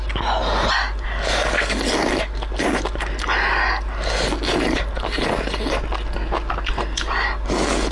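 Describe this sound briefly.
Close-miked eating of noodles: wet chewing with many small mouth clicks, broken by several long slurps.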